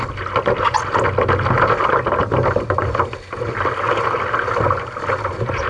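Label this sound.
wading splashes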